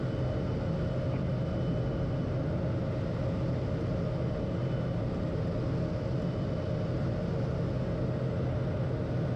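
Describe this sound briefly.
Cessna 208B Caravan's turboprop engine and propeller running steadily, heard inside the cockpit, with a low steady drone and a hum.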